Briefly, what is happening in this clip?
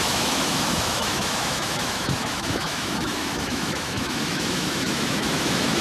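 Rough surf breaking on the shore: a continuous wash of noise that swells and eases as the waves come in.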